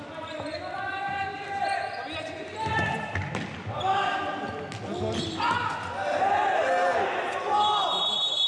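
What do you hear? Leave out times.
Indoor futsal play in a sports hall: a ball kicked and bouncing on the wooden floor, shoes squeaking and players shouting, all with the hall's echo.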